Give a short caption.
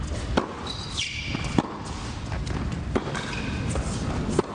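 Tennis rally on a hard court.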